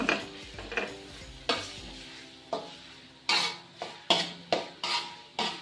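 Metal spatula scraping and knocking against a wok, about ten irregular strokes, while onion and garlic fry in oil with a sizzle underneath.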